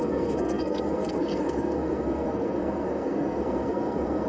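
Boeing 737-800 cabin noise in the climb after takeoff, heard from a window seat over the wing: its CFM56 turbofan engines running at climb power under a steady rush of airflow, with a steady two-note whine above the roar.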